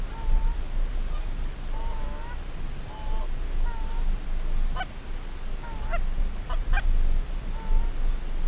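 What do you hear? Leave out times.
Canada geese honking.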